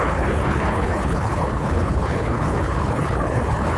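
Steady low rumble of a stopped container train, its distant diesel locomotives idling while the wagons stand still.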